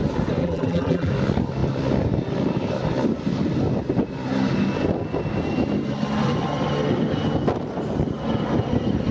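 PZL W-3A Sokol helicopter's twin turboshaft engines and main rotor running steadily through a banking display manoeuvre, with a deep rotor throb and a faint high turbine whine that drifts up in pitch through the middle.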